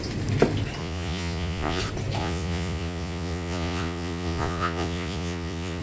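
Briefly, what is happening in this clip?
Spoon stirring and scraping a thick ground mustard-and-spice paste in a steel bowl, with scattered light clicks of the spoon against the metal, over a low steady hum.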